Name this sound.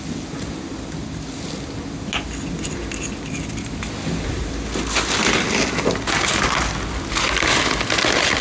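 handling noise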